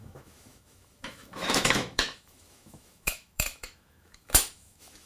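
Metal-on-metal handling at a three-jaw chuck on a horizontal mill during a dial-indicator runout check: a short scraping rustle, then three or four sharp metallic clanks and clicks, the last the loudest.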